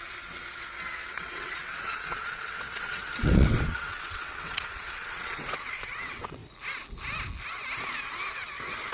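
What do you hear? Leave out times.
A 12 V cordless drill drives a homemade PVC chain-drive gearbox and its tyres over rough dirt, the drill motor running with a steady high whine.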